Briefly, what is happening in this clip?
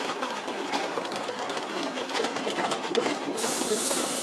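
Roller coaster train rattling and clacking along its steel track, with many sharp clicks and knocks over a steady rushing noise.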